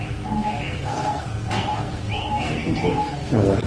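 Doves cooing in a quick run of short, even notes, about two to three a second, with a brief higher chirping of another bird in the middle.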